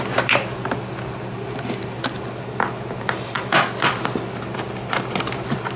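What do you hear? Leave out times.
Irregular sharp clicks and taps of a small screwdriver and fingers working at a Toshiba Satellite laptop's keyboard and plastic case, undoing the screws that hold the keyboard.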